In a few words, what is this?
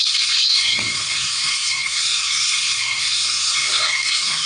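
bulbul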